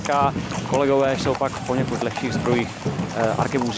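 A man speaking in short phrases, with steady outdoor background noise underneath.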